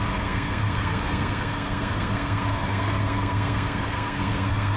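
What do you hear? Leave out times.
1978 Suzuki GS750's air-cooled inline-four engine running steadily as the motorcycle cruises along the road.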